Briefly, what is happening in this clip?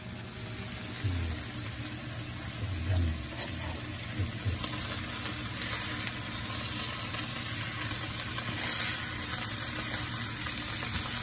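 Diced potatoes frying in a skillet.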